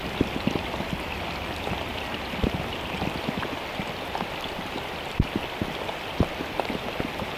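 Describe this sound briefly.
Heavy rain pattering on a tarp shelter, a dense crackle of drop impacts.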